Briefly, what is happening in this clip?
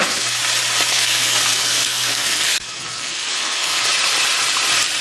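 Chicken tenderloins frying in a nonstick skillet: a steady sizzling hiss.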